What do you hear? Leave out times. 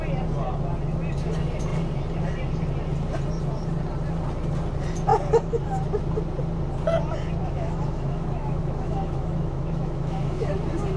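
City bus engine idling with a steady low hum, heard from inside the passenger cabin while the bus stands still, with faint voices and a few brief knocks over it.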